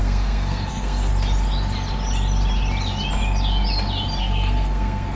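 Steady low mechanical hum from the slaughterhouse plant, swelling and fading about once a second, with small birds chirping over it, busiest through the middle.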